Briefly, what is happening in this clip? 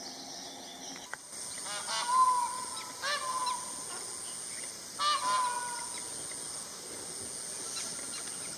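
Forest ambience with scattered short animal or bird calls.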